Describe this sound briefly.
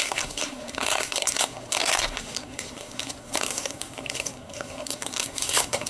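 Foil wrapper of a trading-card pack crinkling and tearing as the pack is opened.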